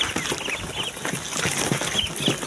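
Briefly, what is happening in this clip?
A boxful of domestic ducklings peeping continuously, many short high peeps overlapping, with occasional low thumps and scuffs among them.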